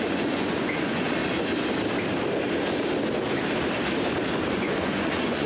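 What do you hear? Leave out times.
Diesel freight locomotive's air horn sounding two long blasts at a grade crossing.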